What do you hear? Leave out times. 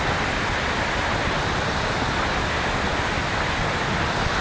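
Steady rush of wind streaming past a camera mounted on the tail of a Sonex Xenos electric airplane in cruising flight, with a few slight swells and no distinct motor or propeller tone.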